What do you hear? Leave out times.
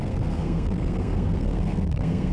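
The engines of the Hanil Express car ferry Red Pearl make a steady low drone with a deep hum as the ship passes close by.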